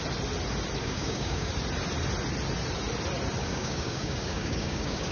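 Steady rushing noise of riding in a vehicle on a wet road in the rain, with no distinct events: tyre, wind and rain noise.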